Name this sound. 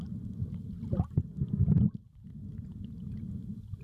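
underwater water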